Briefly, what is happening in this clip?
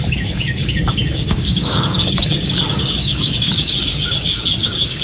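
Small birds chirping and singing over a steady low outdoor rumble.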